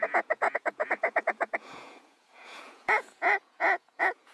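Mallard duck call blown close by, working circling ducks: a fast chattering feed call for about two seconds, then six loud, evenly spaced quacks near the end.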